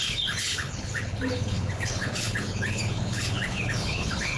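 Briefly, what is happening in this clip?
Many caged birds chirping and squawking in short, overlapping calls, with quick trills now and then. A steady low hum and scattered clicks run underneath.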